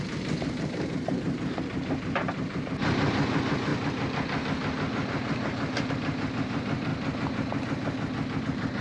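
Fishing boat's engine idling steadily, a low even hum with a few light clicks; about three seconds in it becomes louder and hissier.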